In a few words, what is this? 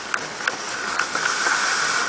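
fur stroking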